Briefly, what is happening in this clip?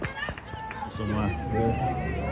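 Women footballers shouting calls to each other across the pitch during open play, high-pitched and overlapping, with a few sharp knocks in between.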